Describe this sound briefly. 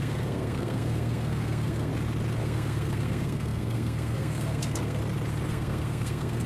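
Flatbed tow truck's engine running steadily to drive the hydraulics that tilt the bed, a constant low hum.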